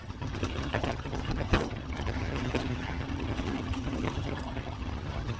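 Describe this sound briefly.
Mountain bike rolling fast over dirt, roots and rock slabs: continuous tyre and trail noise with the bike rattling and knocking over the bumps, under a low rumble.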